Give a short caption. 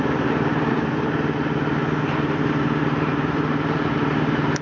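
Diesel engines of Peterbilt semi trucks running steadily at low revs, close by.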